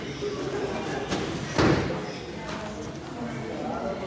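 A single sharp bang about two seconds in, over a steady background of people's voices.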